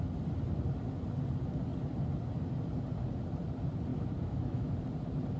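Steady low rumble of an N scale model freight train's cars rolling along the track.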